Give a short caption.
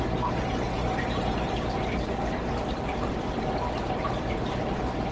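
Water trickling steadily in a fish aquarium, with a few light drips. A low steady hum runs underneath.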